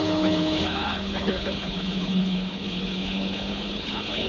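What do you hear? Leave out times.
5-inch FPV quadcopter's brushless motors (T-Motor F60 Pro IV) humming steadily after a crash: a propeller has come off and the drone cannot lift off the ground.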